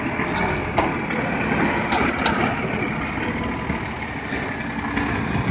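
Hino concrete mixer truck's diesel engine running steadily at low revs as the truck edges forward, with a few light clicks over the rumble.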